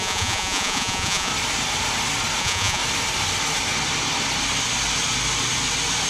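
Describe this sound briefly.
Band sawmill cutting lengthwise through a very large mahogany log.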